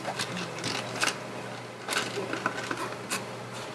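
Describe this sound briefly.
Irregular small clicks and scrapes of a precision screwdriver working screws and prying at the plastic and metal parts of an Apple AirPort Extreme router's casing, over a steady low hum.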